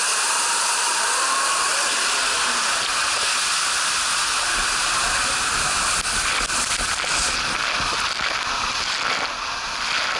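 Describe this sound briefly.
Water rushing down an enclosed tube water slide as a rider slides through it: a steady rushing hiss.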